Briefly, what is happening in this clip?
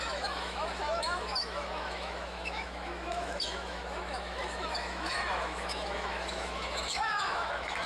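Basketball game sound in a gym: a ball dribbled on the hardwood court and short sharp impacts and squeaks from play, under shouting voices and crowd noise throughout. A steady low hum runs underneath.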